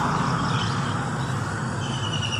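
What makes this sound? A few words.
vehicle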